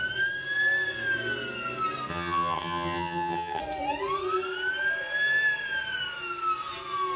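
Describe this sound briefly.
Emergency vehicle siren in a slow wail.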